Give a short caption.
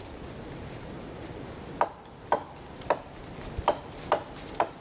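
Axe chopping into a wooden branch propped across a sawhorse.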